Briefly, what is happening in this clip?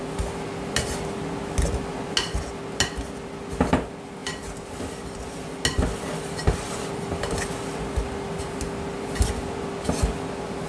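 Metal pastry blender cutting butter into flour in an enamel bowl: scattered knocks and scrapes of the blades against the bowl, over a steady low hum.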